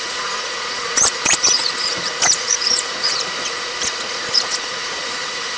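Pencil scratching on sketchbook paper in a run of short, quick strokes, starting about a second in and stopping about four and a half seconds in.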